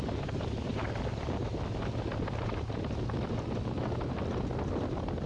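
Motorcycle engine running steadily at cruising speed, a constant low hum under heavy wind noise on the microphone.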